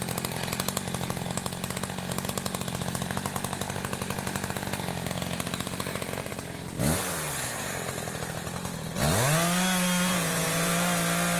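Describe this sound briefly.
New Echo CS-590 Timber Wolf chainsaw, a two-stroke, run at high revs through cuts in fallen timber.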